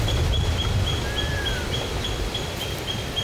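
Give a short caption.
Outdoor ambience dominated by a chirping animal.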